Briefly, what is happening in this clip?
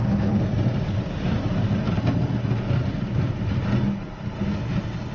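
LS compact tractor's diesel engine running under load as it pushes snow with its front loader bucket.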